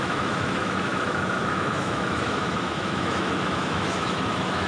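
Steady machinery drone in a factory, with a constant high whine and no distinct impact.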